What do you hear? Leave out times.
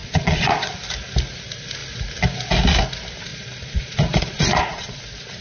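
Chef's knife knocking irregularly on a wooden cutting board while a red onion is trimmed and its dry skin peeled off, about half a dozen sharp knocks.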